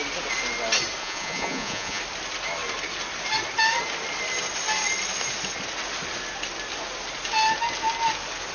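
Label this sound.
freight train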